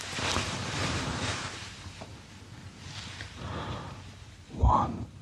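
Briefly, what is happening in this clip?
Soft whispering close beside the microphone, a whispered hearing test.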